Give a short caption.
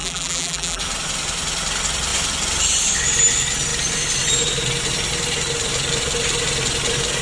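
Freshly rebuilt Suzuki Carry Futura 1.5 carburettor four-cylinder engine idling steadily just after its first start, heard close up with the oil filler cap off the valve cover.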